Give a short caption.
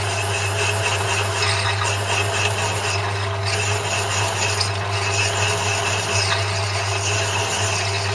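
Metal lathe running, with a twist drill cutting into a tool-steel workpiece held in a milling slide. There is a steady motor and drive hum under a scratchy, rasping cutting noise.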